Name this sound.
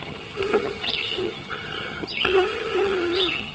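bird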